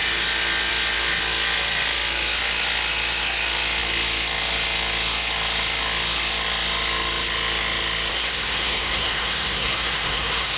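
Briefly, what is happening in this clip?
Makita XWT11 18V half-inch cordless impact wrench hammering steadily at full trigger, driving a 10-inch screw into a log with no let-up. The tool is struggling, sinking the long screw only slowly.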